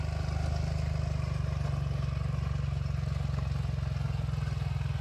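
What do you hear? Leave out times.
ATV engine running steadily at low revs as the machine creeps forward through mud and water.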